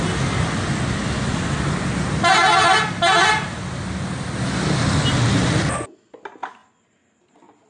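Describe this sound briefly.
Bus engine and road noise as a bus drives by.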